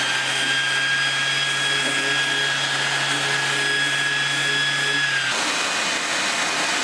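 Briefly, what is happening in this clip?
Random orbital sander running on a slow setting against cherry wood, a steady motor whine over the hiss of the pad.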